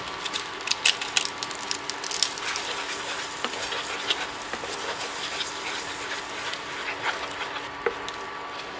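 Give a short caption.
Spatula stirring noodles in a non-stick pan: soft scraping and many small clicks over a steady hiss of the noodles cooking and a faint hum.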